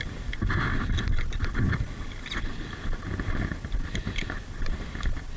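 Handling noise of a phone being put away: soft irregular rustling and knocks over a low rumble, busiest about a half to one and a half seconds in.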